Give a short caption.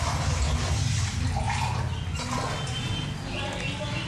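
Wai Wai noodles simmering and bubbling in a steel kadhai over a gas burner's steady low hum as a little more water is added.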